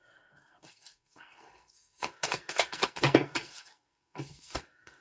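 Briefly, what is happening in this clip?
Tarot cards being handled and dealt onto a wooden tabletop.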